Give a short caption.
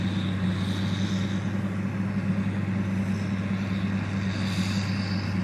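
Caterpillar 120K motor grader's diesel engine running steadily as the grader pushes soil into a trench with its blade.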